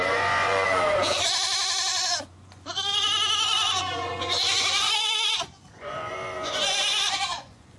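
Goats bleating: several long, loud, quavering calls in a row, with short breaks about two and a half and five and a half seconds in.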